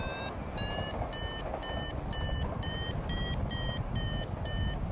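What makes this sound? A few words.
variometer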